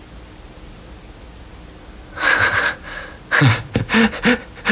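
A young man laughing, starting about halfway in: a breathy huff first, then a quick run of five or six short 'ha' bursts.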